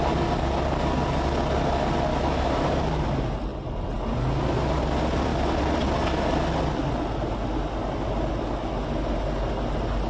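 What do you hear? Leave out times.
Diamond HK36 Super Dimona motor glider's Rotax four-cylinder engine and propeller running steadily.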